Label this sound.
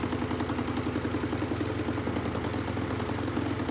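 lawn mower engine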